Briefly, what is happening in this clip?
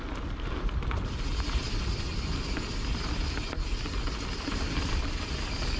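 Wind rushing over an action camera's microphone and knobby mountain-bike tyres rolling over a dirt trail on a fast descent, with the occasional knock and rattle of the bike over bumps.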